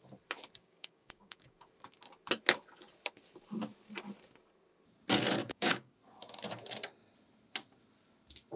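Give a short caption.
Small magnetic balls clicking and snapping together one after another, with a few denser bursts of rattling clicks.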